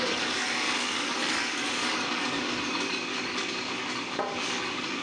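Belt-driven wood planer running and cutting a wooden board being fed through it, a steady dense cutting noise over the motor's hum. A brief knock sounds near the end.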